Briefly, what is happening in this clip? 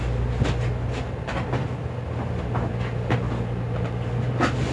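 Cloth rustling as towels and clothes are picked up and handled, with a few short, sharp knocks, over a steady low hum.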